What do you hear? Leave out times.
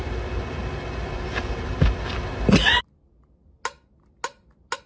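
Steady background hiss broken by a brief cough-like sound.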